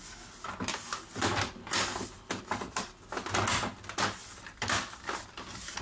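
Hard plastic knocks and clicks as the rear cover of a Samsung CLP-365W laser printer is handled and pushed into place on the printer body. They come as an irregular string of sharp clicks, the loudest about two seconds in.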